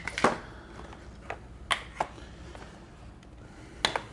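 A scattering of short, light clicks and knocks as jumper-cable clamps, wires and the plastic case of a portable jump-starter power pack are handled: a few at the start, a couple around two seconds in, and a few more near the end.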